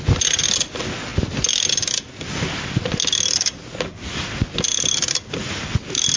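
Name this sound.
ratchet wrench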